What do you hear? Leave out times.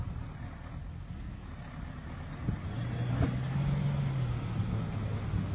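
Vehicle engines working under load during a mud recovery, with a Toyota Land Cruiser towing a stuck truck.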